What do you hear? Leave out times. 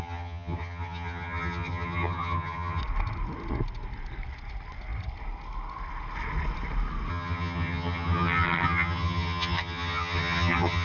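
Wind buffeting and rushing over a line-mounted action camera while a kiteboard rides across the water, with water hiss and splashing from the board. A faint, wavering whistle runs through it, and a few sharp clicks and knocks come now and then.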